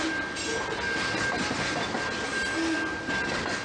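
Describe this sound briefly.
Freight train cars rolling past at speed: steady rumble and clatter of steel wheels over rail joints.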